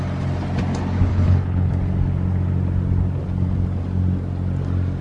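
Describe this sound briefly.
A boat's inboard generator running: a steady, deep droning hum.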